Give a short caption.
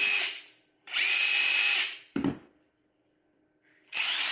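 Cordless impact driver on its slowest speed setting, spinning free with no load.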